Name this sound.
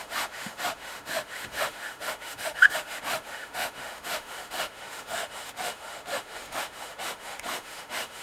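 hand saw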